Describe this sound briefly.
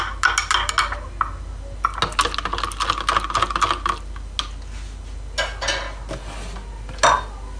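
Coffee-making handling sounds: a kettle and glassware knocked and set down on a stone counter, clinks, and liquid being poured into a glass French press.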